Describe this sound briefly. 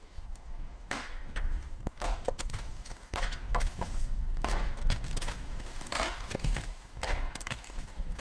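Firewood being split on a wooden chopping block: a run of sharp, irregular chopping strikes with wood cracking apart.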